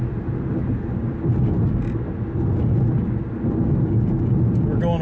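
Steady low rumble of road and engine noise inside a car's cabin while it drives at highway speed. A man starts speaking near the end.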